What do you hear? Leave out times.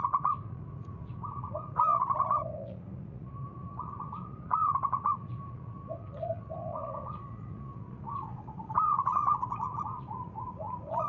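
Zebra dove (perkutut) singing.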